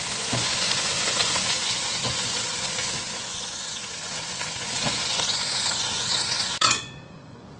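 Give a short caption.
Baby bok choy (pechay) sizzling as it stir-fries in hot oil in a pan, with a spatula stirring and turning the leaves.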